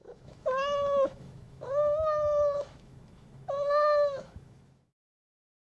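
Domestic cat meowing three times, each meow a steady pitched call, the middle one the longest at about a second.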